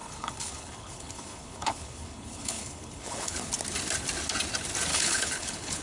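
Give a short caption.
Branches, leaves and dry brush rustling and crackling as someone pushes through close to the microphone.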